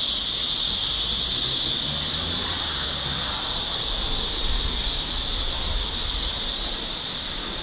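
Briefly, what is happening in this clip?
Insect chorus outdoors.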